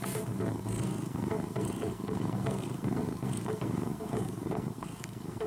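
Orange-and-white house cat purring steadily while it dozes.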